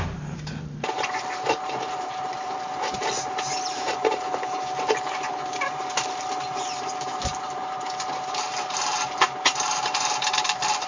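Sped-up garage work sounds: a rapid run of clicks, taps and rattles from hand work on a vehicle fuel tank over a steady high tone, starting abruptly about half a second in.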